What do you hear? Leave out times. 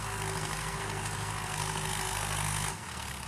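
Mahindra Arjun Novo 605 tractor's four-cylinder diesel engine running steadily while it pulls a tine cultivator through ploughed soil.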